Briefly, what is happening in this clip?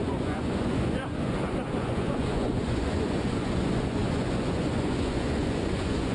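Steady wind rushing over the microphone of a wrist-mounted camera during a tandem parachute descent under an open canopy.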